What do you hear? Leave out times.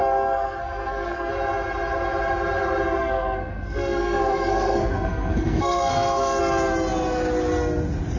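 Grade crossing bell ringing with regular strokes.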